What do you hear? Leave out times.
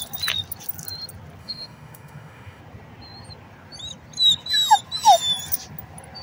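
Dogs barking and yapping faintly in three short bouts.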